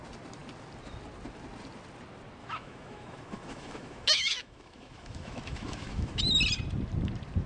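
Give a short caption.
Seagulls calling in short, sharp cries.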